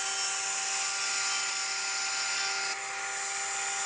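Table-mounted router with a flush-trim bit running at full speed, trimming overhanging iron-on edge banding flush on plywood drawer parts. The cutting noise stops about two and a half seconds in and the motor runs on with a steady whine.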